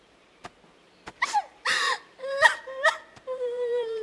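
A young woman crying: several short, catching sobs from about one and a half seconds in, then a longer drawn-out wail that falls slightly at the end.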